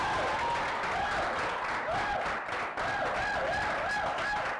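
Studio audience applauding and cheering, with a high wavering call that rises and falls over and over above the clapping.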